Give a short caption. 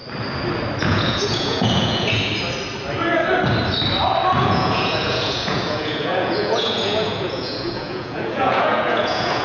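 Game sound of a basketball game on a hardwood gym floor: the ball bouncing, with players' voices calling out indistinctly.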